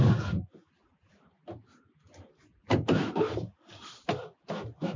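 Wooden drawer being pushed home into a plywood platform: a loud sliding knock at the start, then a quick run of short knocks and bumps in the second half as the panel and drawer are shoved into place.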